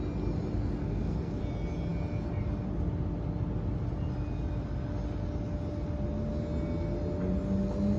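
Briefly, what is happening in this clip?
Steady city traffic noise with a constant hum.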